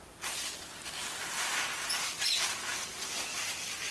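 Plastic bag and paper rustling and crinkling as they are handled, with a louder crackle about two and a half seconds in.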